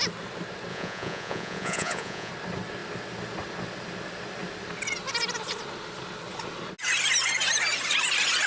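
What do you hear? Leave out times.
Steady low hum of a car on the road, heard from inside the cabin, with short high-pitched sounds now and then.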